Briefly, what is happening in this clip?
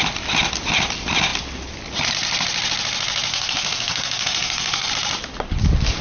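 Airsoft rifles firing.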